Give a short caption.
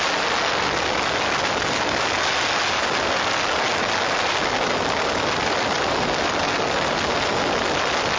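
Steady wind rush over a motorcycle-mounted camera's microphone at road speed, with the Suzuki SV650's V-twin engine faintly underneath.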